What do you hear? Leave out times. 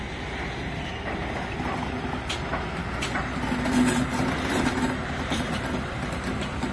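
Container flat wagons of a freight train rolling slowly past, wheels clicking and knocking irregularly over the rail joints.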